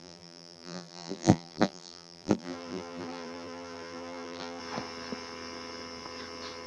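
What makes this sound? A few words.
electrical hum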